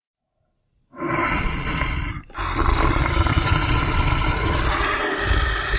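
Bear growling. After about a second and a half of silence, a long, rough, deep growl starts, breaks briefly, and goes on in a second long growl that fades near the end.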